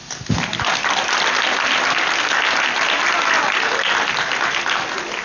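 Audience clapping, starting about half a second in and thinning out near the end.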